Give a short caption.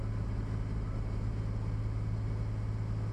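Cessna 182T's six-cylinder Lycoming IO-540 engine and propeller droning steadily in flight, heard inside the cockpit.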